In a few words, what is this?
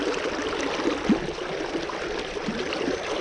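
stream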